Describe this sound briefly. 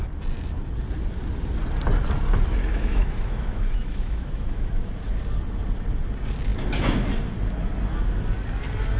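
Wind rumbling on the microphone and road noise from a bicycle riding along a concrete street.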